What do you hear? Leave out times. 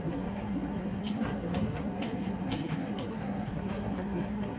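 A person chewing food with the mouth closed.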